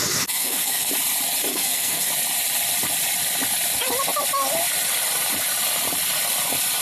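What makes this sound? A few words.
faucet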